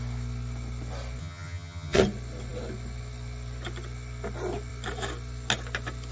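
Steady low electrical hum, with a knock about two seconds in as the hot air rework handpiece is put down. Then small clicks and light scraping as a pocketknife blade works at softened silicone adhesive on a circuit board.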